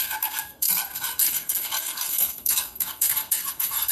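A utensil stirring melting butter in a small saucepan, scraping and clinking against the pan in quick repeated strokes, about two or three a second.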